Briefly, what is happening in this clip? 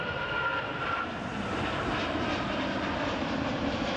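Jet engines of a Boeing 777-200ER at climb power just after takeoff, a loud steady rumble as the airliner climbs away.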